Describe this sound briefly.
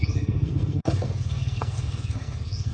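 Outdoor ambience with birds chirping.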